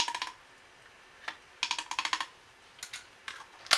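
Several short bursts of quick, light clicks and taps: a spoon knocking a scoop of margarine off into a plastic Magic Bullet blender cup, then the margarine tub being handled, with one sharper click near the end.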